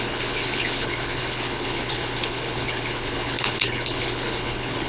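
Scissors snipping the thin excess resin from the edges of a cast resin leaf: two quick sharp snips close together, with a few faint clicks around them over a low steady hum.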